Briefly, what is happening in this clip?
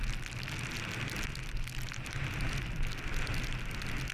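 Skis hissing and swishing through deep powder snow on a downhill run, the hiss swelling and easing with each turn, over a steady low rumble and scattered ticks of snow spray.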